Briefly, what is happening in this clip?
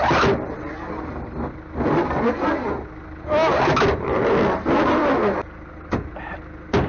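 A vehicle engine idling steadily.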